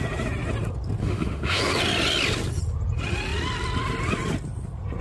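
Electric drive motor and gearbox of an Absima Sherpa RC scale crawler whining, the pitch rising and falling with the throttle. A louder, brighter rev comes about two seconds in and lasts under a second.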